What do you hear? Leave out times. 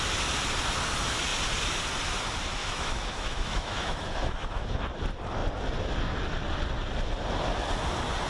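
Steady rushing wind buffeting the microphone of a camera carried on a flying Sky Climber aircraft, rising and falling a little in strength.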